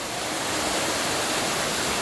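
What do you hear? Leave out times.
Small waterfall splashing down onto rocks.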